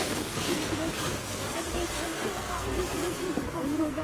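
Children's voices calling and chattering on a snow slope, with the hiss of a child sliding down the snow that fades over the first second and a half.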